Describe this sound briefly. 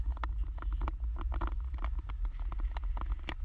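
Wind buffeting the microphone of a camera riding along on a moving road bicycle, with tyre noise on the tarmac path.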